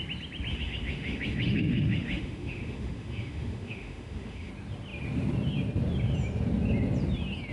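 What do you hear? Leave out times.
A songbird sings: two quick downward-slurred whistles.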